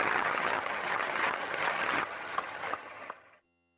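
Large theatre audience applauding, the applause fading out to silence about three and a half seconds in.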